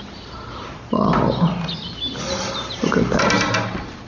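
Cardboard backing of a picture frame and a paper print being handled: a quiet first second, then a scraping, rustling stretch starting about a second in and another burst of handling noise a little after three seconds as the print comes out.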